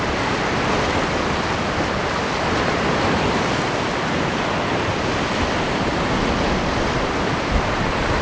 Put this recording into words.
In the beach, Sound of the waves, Zoom H2n MS +XY